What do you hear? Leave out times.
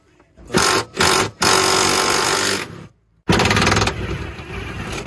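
Impact wrench hammering in bursts.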